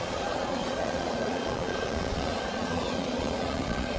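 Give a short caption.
Harbor Freight Portland 12-amp corded electric leaf blower (3-in-1 blower/vacuum/mulcher) running steadily in blower mode. A strong rush of air carries a steady high motor-and-fan whine.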